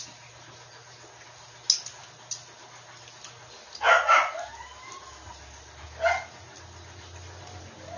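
A dog barking: two quick barks about three and a half seconds in and one more about two seconds later. Small sharp clicks of shrimp shells being peeled by hand come before them.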